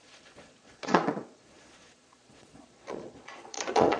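Hollow wooden knocks and clatters: one knock about a second in, then a run of them near the end, the last the loudest. These are scrap boards being set down and pulled from a pile.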